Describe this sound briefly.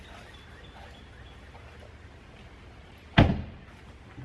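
Birds chirping in woodland over steady outdoor background noise.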